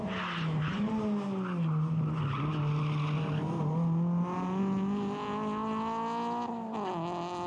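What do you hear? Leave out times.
Honda Civic hatchback's four-cylinder engine revving hard through the gears, its pitch climbing and dropping back again and again as it accelerates and brakes around the course, with tyres squealing at times in the turns.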